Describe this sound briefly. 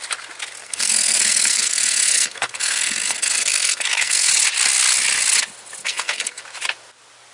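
Sandpaper wrapped on a profile sanding block being rubbed by hand along a primed hard-plastic steering wheel: repeated quick rasping strokes.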